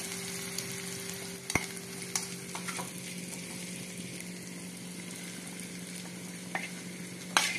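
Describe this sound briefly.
Small onions, garlic and curry leaves sizzling and being stirred in hot oil in a steel kadai. The sizzle is loudest early on and slowly dies down.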